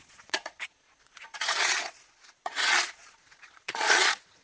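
Shovel scraping wet soil and dead leaves off the road surface: three rough scrapes about a second apart, after a few light knocks.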